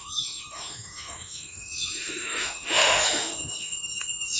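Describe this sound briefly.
Birds chirping over and over in short calls above a steady, high-pitched insect whine.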